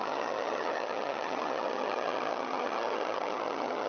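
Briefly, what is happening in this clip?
A freight train's empty flat wagons rolling past close by: a steady, even noise of steel wheels running on the rails.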